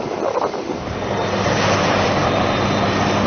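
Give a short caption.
Turbofan engines of a Lockheed C-5 Galaxy transport running on the ground.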